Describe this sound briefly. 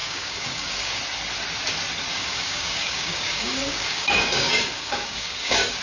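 Gnocchi with clams and porcini sizzling steadily in a frying pan.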